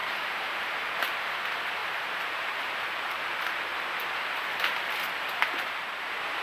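Collared peccaries stepping and rooting in dry leaf litter: a few sharp crackles, one about half a second in and two more past the middle, over a steady even hiss.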